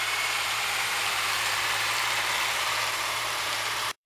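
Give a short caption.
Zetor 11245 tractor's diesel engine running steadily under load, pulling a power harrow through the soil.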